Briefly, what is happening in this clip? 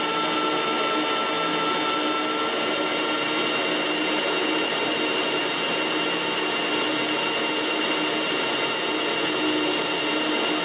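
Metal lathe running steadily under power feed, the cutting tool taking a continuous turning cut along the workpiece as the copy attachment guides it, with a steady gear-and-motor whine.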